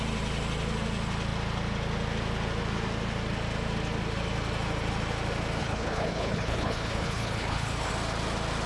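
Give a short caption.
A Woodland Mills HM126 portable bandsaw mill's 14 HP Kohler engine running steadily at cutting speed while its band blade saws lengthwise through a log.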